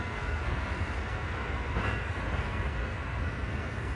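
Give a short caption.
JR 211-series electric train running through a tunnel, heard from inside the cab: a steady, loud low rumble of wheels on rail and running gear.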